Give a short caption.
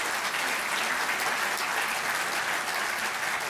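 An audience applauding steadily in a hall.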